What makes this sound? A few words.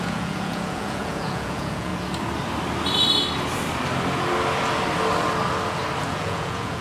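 traffic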